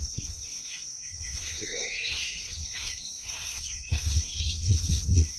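Outdoor nature ambience: a steady high insect drone with short bird chirps and calls over it, and low rumbling bumps that come more often near the end.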